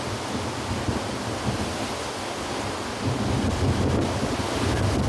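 Heavy storm surf breaking against a seawall, with strong wind buffeting the microphone; the low buffeting grows heavier about three seconds in.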